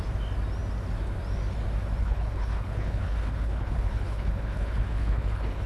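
Deep, steady rumble of the ro-ro ferry Mega Express Three's engines as the ship gets under way.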